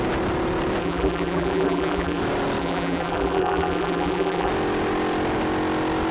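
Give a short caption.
Small 48 cc four-stroke semi-automatic mini chopper engine, heard from the rider's seat while riding. Its pitch climbs steadily under throttle.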